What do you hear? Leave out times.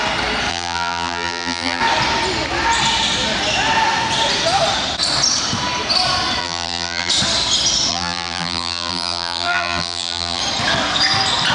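Live sound of a basketball game in a gym: a basketball bouncing on a hardwood court amid players' and spectators' voices calling out and chattering, echoing in the large hall.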